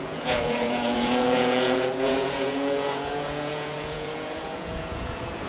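Mercedes-AMG GT3 race car's V8 engine accelerating along a straight, its pitch climbing slowly over several seconds, with a brief break about two seconds in.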